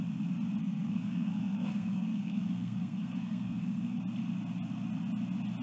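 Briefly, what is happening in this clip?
Steady low rumble of outdoor night background noise.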